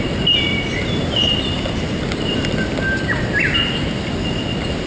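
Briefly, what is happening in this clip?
Birds calling from the riverbank trees.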